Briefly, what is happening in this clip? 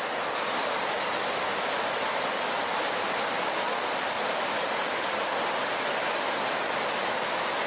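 Steady, even rushing noise of falling water, without breaks or changes.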